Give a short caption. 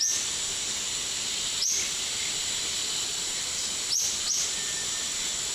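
Outdoor ambience.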